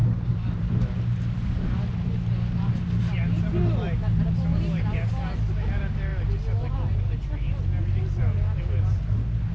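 Outboard motor of an inflatable Zodiac boat running steadily, a constant low hum, with faint conversation over it.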